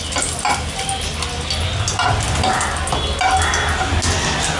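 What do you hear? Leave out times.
Dried red chillies frying in hot mustard oil in a nonstick frying pan, with a faint sizzle. A spatula stirs them, knocking and scraping against the pan in scattered short clicks.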